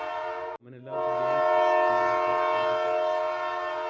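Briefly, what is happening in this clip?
Train air horn sounding two long, steady blasts, each a chord of several tones.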